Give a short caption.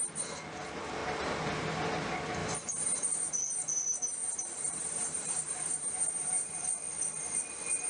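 Metal lathe turning a forged steel flange: the cutting tool shearing the steel gives a steady high-pitched squealing whine over the machine's running noise, with a few sharp clicks.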